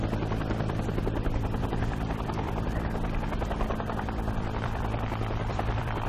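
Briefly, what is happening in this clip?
Bell UH-1 Huey helicopter with a two-blade main rotor running steadily, lifting off the ground into a low hover.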